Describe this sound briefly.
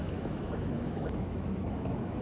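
Street traffic passing a kerbside microphone.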